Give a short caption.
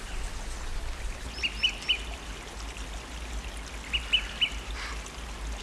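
A bird calling.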